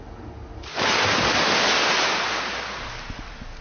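A wave crashing about a second in, then its wash fading away gradually.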